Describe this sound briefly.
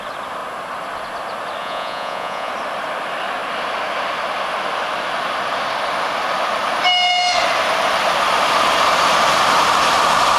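Škoda ChS200 high-speed electric locomotive hauling a passenger train, approaching and passing at speed. The rumble of the train grows steadily louder.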